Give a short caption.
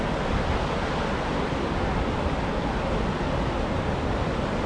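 Steady rush of a shallow river pouring over a low weir.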